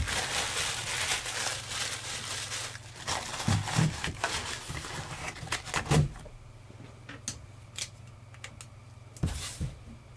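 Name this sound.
computer keyboard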